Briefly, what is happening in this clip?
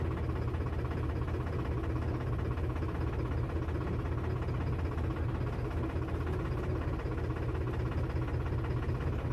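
Tractor's diesel engine running steadily, heard from inside the cab.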